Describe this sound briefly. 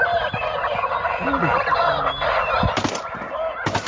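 A flock of geese honking in flight, many birds calling over one another.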